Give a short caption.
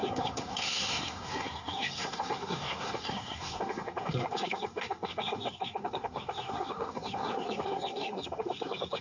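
Chickens clucking and chattering: long runs of quick, high, falling calls over lower clucks.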